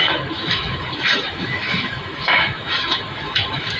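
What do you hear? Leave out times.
Boiled jackfruit being mashed by hand in a stainless steel bowl: a soft, continuous squishing with scattered metallic knocks as the bowl shifts.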